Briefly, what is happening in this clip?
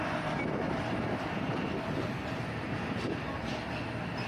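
Freight train of container wagons rolling past, the wheels rumbling and clattering over the track.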